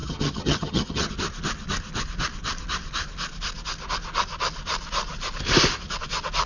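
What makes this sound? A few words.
wire brush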